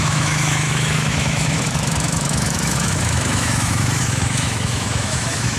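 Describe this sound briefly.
Motorcycle tricycle with a sidecar passing close by, its small engine running.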